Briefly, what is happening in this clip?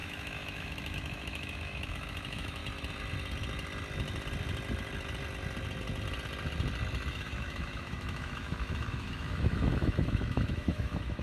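Stihl chainsaw idling steadily while held ready, not cutting.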